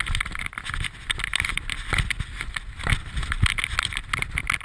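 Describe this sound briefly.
Mountain bike clattering down a rocky forest trail: a constant rattle of the bike with frequent sharp knocks from the tyres hitting rocks, over a low rumble.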